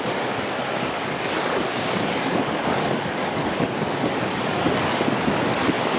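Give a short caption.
Wind buffeting the microphone over a steady rush of surf, loud and fluctuating throughout.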